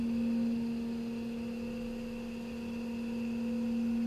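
Coil form bender's drive motor running with a steady electric hum, dipping slightly in loudness partway through.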